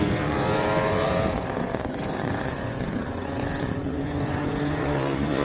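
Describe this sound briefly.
Pilot-RC 103-inch Laser aerobatic model plane's GP-123 petrol engine and propeller in flight, its pitch rising and falling in long sweeps as the plane manoeuvres.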